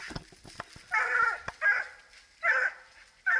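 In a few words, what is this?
dog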